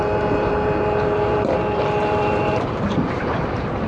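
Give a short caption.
Boat's outboard motor running as the boat pulls away from the launch.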